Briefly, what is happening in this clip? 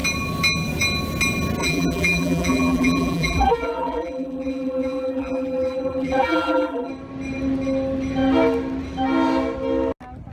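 Diesel locomotive passing close: first a loud rumble of the train going by.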